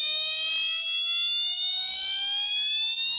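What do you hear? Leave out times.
Siemens U-MMT-MCS multi-tone fire alarm horn cycling through its tones.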